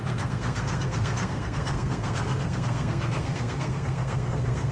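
Rivarossi 141 R model steam locomotive and its freight wagons running along model railway track: a steady low motor hum with quick, regular clicking and hiss from the wheels on the rails.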